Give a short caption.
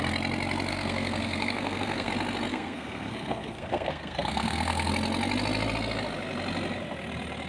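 Manitou backhoe loader's engine running and revving up and down as the front bucket pushes and lifts brush.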